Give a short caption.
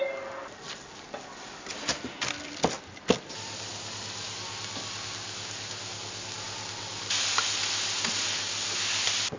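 Three sharp metal clanks with a short ring as steel utensils knock on the jianbing griddle.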